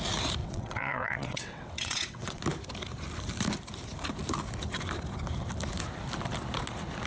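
Packing tape on a cardboard box being slit with a utility knife, then the flaps pulled open and bubble wrap rustled and crinkled by hand. Sharp snaps and clicks stand out, the loudest about two and a half and three and a half seconds in.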